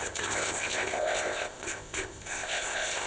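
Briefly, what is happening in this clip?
A spoon stirring butter, sugar and water in a metal saucepan over the heat, with a faint crackling sizzle as the butter melts without yet boiling.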